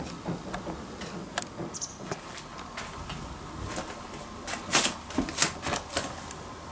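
Irregular light clicks and taps, with a quick run of louder, sharper clicks about four and a half to six seconds in.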